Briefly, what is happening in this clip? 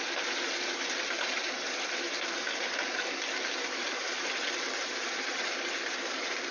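Chicken pieces frying in oil in a nonstick pan, a steady sizzle with scattered light clicks of chopsticks turning them.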